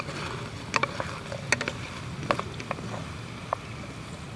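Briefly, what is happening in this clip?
Potato fries deep-frying in hot oil in a cast iron pan over a campfire.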